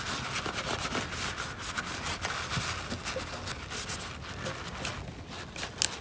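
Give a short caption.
A white wipe rubbing back and forth over the battery and logic board inside an opened iPhone 8 Plus, mopping up spilled contact-cleaner spray.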